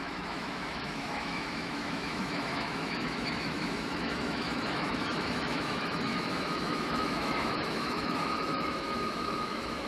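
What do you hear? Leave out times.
Munich U-Bahn train pulling out of an underground station and running along the platform, a steady rumble with a faint whine, fading as it leaves.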